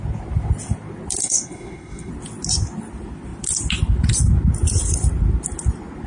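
Small plastic toy pot and spoon being handled, giving scattered light clicks and taps, the loudest a little under four seconds in, over a low rumble of handling noise.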